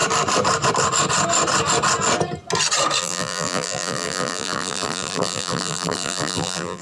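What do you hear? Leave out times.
A flat hand file rasping back and forth across a rusty knife blade held in a clamp, filing off the rust. Fast continuous strokes.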